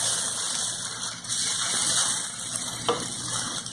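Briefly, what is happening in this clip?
Egg-and-tapioca crepioca batter sizzling steadily in a buttered nonstick frying pan over high heat while a plastic spoon spreads it.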